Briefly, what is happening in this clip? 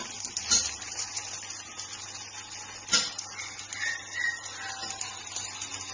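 Burger patties sizzling in a frying pan while a slotted spatula scrapes under them and knocks against the pan to flip them.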